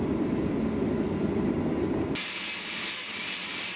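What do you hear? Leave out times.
Angle grinder with a cut-off disc slicing thin sheet metal.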